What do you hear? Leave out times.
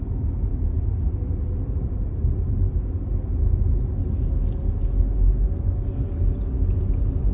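Steady low rumble of a car heard from inside the cabin, with a few faint light clicks.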